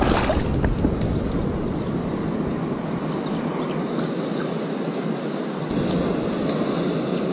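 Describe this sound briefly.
Wind buffeting the microphone over sea water lapping, a steady rushing noise, with a couple of faint clicks.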